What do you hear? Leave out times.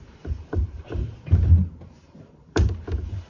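Wet laundry being unloaded by hand from a Hoover H-Wash 300 Plus front-loading washing machine: an irregular series of soft thuds and sharper knocks and clicks as the clothes and hands bump the drum and door.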